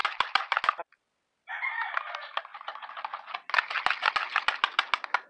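A utensil whisking thin cake batter in a bowl: rapid clicking and scraping taps against the bowl's side. It cuts out for about half a second a second in, then goes on.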